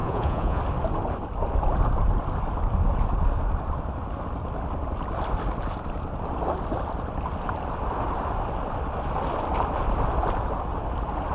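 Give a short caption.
Wind buffeting the microphone with shallow seawater lapping around it.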